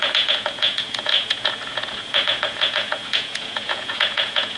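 Cockatiel pecking and nibbling at the keys of a computer keyboard: a run of sharp, irregular plastic clicks, with a short pause about two seconds in.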